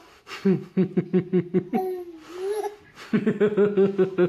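Laughter in two runs of quick, rhythmic bursts, about five or six a second, with a short drawn-out vocal sound between them.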